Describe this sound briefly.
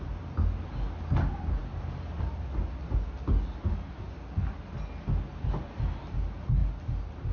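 Running footsteps on an indoor floor.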